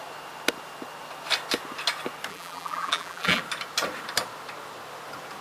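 Irregular metal clicks and clinks of steel leg and foot parts being handled and fitted together with a frame clip, about a dozen sharp knocks over four seconds.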